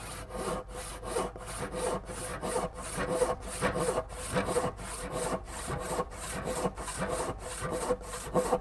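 Handsaw ripping along a rough timber plank by hand, in steady, even strokes of about two to three a second.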